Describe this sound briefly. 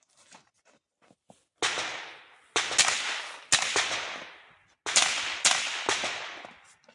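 Pistol shots fired in quick pairs and short strings during a practical-shooting course of fire, each with a brief echo.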